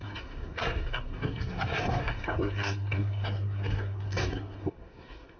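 Knocks, thumps and scrapes of a mattress and furniture being loaded up a metal ramp into the box of a moving truck, with footsteps on the ramp. A steady low hum runs underneath and stops a second before the end.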